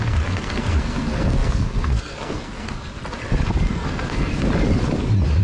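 Mountain bike rolling fast down a dirt forest trail: wind buffeting the microphone in low gusts, tyres running over dirt and roots, and the bike rattling and knocking over bumps.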